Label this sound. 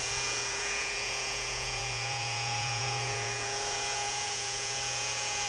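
polisher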